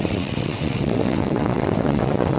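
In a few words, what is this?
wind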